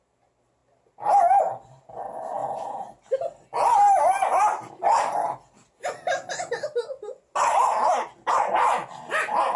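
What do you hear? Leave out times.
Small dogs growling, barking and yipping in bursts as they play-fight.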